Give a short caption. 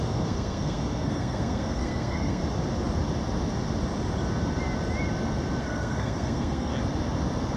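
Steady wind noise buffeting the microphone on an exposed mountain summit, with a few faint short chirps now and then.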